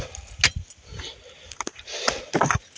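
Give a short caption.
Footsteps on loose, flat summit scree: irregular crunches and low thuds, with stones clinking and knocking against each other as they shift underfoot.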